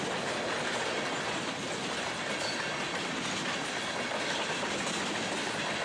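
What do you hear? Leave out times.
Freight train cars rolling steadily past at close range: steel wheels clattering over the rail joints under a loud, even rumble.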